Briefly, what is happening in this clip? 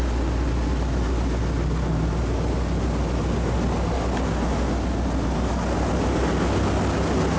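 Steady low drone of a large car ferry's engines and deck machinery, heard on the open deck.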